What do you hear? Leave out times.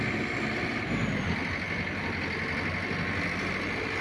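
Caterpillar motor grader's diesel engine running steadily, its low note shifting slightly a few times.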